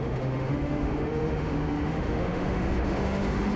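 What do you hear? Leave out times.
Turbocharged 2.0-litre 16-valve four-cylinder engine of a VW Golf Mk2, heard from on board under hard acceleration on track.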